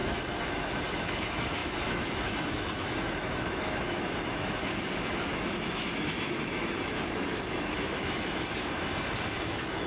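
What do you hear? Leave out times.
Passenger train coaches rolling past along a station platform: a loud, steady rumble of wheels on the rails.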